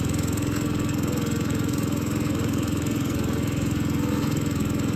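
Small engine of a water pump running steadily at a constant speed, drawing muddy water out of the pond through a suction hose.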